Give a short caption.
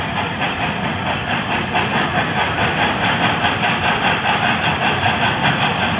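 LNER A4 Pacific steam locomotive 60009 hauling its coaches slowly along the line, the train's running sound and steam growing steadily louder as it comes nearer.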